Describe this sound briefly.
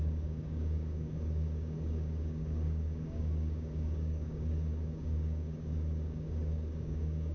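Drone of the ATR 42-320's two Pratt & Whitney PW121 turboprop engines and propellers, heard inside the cockpit on approach.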